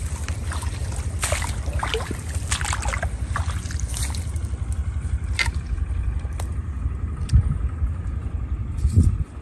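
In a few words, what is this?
water splashing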